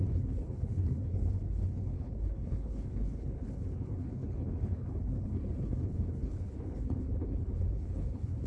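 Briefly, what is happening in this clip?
Car driving along a road: a steady low engine and tyre rumble.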